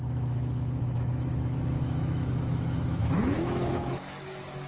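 Race car engine running steadily, then revving up sharply about three seconds in and holding the higher pitch briefly before the sound drops in level.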